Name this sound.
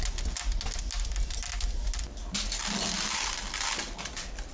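wood fire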